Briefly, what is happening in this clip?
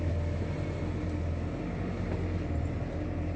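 KATO crawler excavator's diesel engine running steadily while the machine digs mud.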